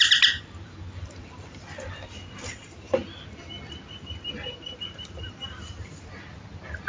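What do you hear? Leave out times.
Young parakeets calling.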